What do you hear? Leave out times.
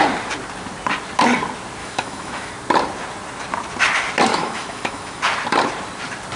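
Tennis rally on a clay court.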